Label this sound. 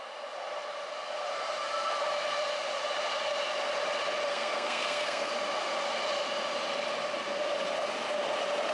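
train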